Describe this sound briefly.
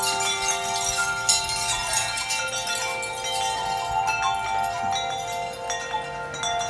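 Metal tube wind chimes ringing.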